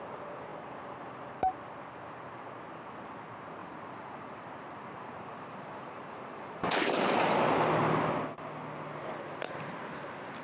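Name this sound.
shotgun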